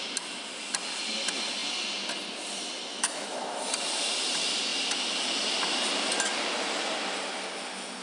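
Metal spatulas clinking and tapping on the steel cold pan of a fried ice cream roll machine, a handful of sharp clicks over a steady running noise.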